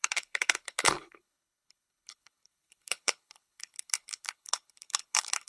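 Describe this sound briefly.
Velcro (hook-and-loop) fasteners ripping apart in repeated crackly bursts as wooden toy fruits and vegetables are sliced apart with a toy knife. A few louder rips stand out among the softer crackling.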